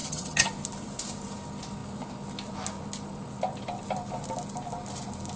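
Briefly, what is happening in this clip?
Wooden chopsticks scraping and tapping batter out of a stainless steel bowl into a frying pan: a scatter of light clicks and scrapes.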